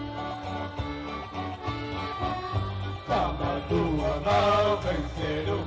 3.Albergaria dos Doze, Leiria, Portugal. Folk band family(by A.Mainenti)